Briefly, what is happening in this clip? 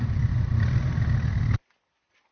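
ATV engine running steadily.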